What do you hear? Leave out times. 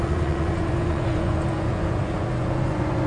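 Volvo B7LA articulated bus's engine and drivetrain running steadily while it drives, with road rumble and a whine that slowly rises and falls in pitch, heard from inside the passenger saloon.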